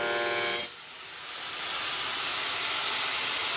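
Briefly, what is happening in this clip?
Handheld angle grinder with a cutting disc running with a steady high whine as it cuts into the plastic top of a blue 250-litre plastic barrel.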